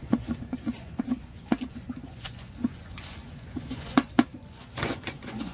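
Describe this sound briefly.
Irregular knocks, taps and clatter of kitchen utensils and containers as salad ingredients are prepared.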